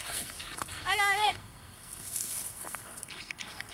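An animal's single call, about a second in and lasting about half a second, over rustling outdoor background noise.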